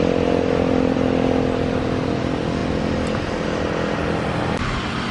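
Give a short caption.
Jet engines of a Boeing 737 airliner running at taxi power: a loud, steady rumble with a whine whose pitch slides up and down as the plane taxis and turns on the runway.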